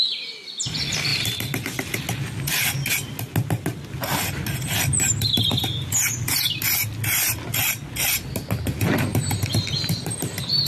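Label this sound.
birds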